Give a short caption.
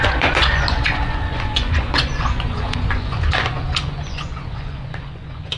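Scattered soft clicks and smacks of eating by hand: chewing, and fingers picking food off a metal tray.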